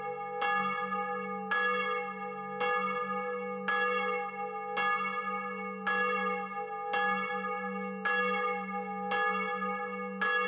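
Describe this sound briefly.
Old bronze church bell swung full-circle for the prayer ringing and heard close up inside the belfry.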